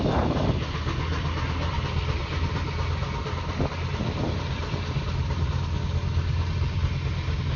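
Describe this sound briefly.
Steam traction engine driving a long flat belt to belt-driven machinery, running with a steady low mechanical drone.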